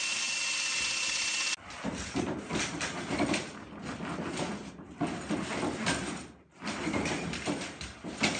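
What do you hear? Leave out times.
An FRC robot's electric motors at work.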